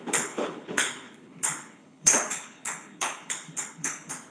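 Plastic push toys rolling over a hardwood floor, making a string of sharp, bright clacks. The clacks are irregular at first, then come faster, about three or four a second, after about two seconds.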